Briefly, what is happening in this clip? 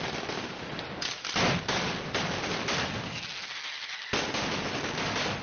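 Firecrackers going off in quick, irregular succession, many sharp bangs close together.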